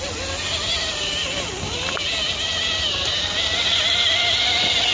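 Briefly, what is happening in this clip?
Electric motor and drivetrain of a radio-controlled crawler truck whining steadily.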